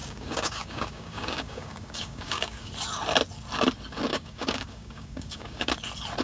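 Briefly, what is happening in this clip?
A person chewing a mouthful of ice close to the microphone, with many sharp, irregular crunches.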